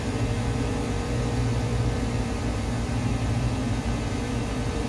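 Lennox rooftop AC unit's compressor and condenser fans running steadily, a low hum with a faint steady tone above it. The system is low on R-22 and is taking on refrigerant as it runs.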